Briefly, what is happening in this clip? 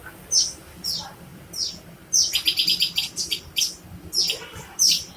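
Small songbird calling.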